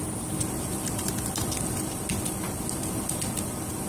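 Computer keyboard being typed on: a quick, irregular run of faint key clicks as a short terminal command is entered.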